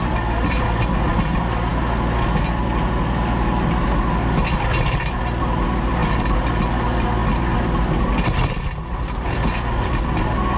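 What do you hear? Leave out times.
Kubota L2501 compact tractor's three-cylinder diesel engine running steadily under load while pulling a disc harrow through sod and roots, with occasional sharp knocks from the discs.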